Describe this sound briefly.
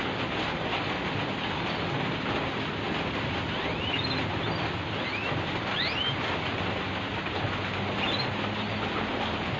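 Steady hiss of falling rain.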